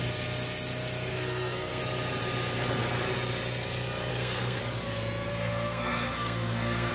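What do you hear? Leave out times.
Pneumatic DA sander with a 40-grit disc grinding pitted, peeling chrome off a steel bumper down to bare metal. It makes a continuous high whine with a gritty rasp, and the pitch sags and recovers as the disc is pressed into the metal.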